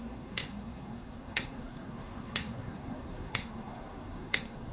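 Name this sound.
pump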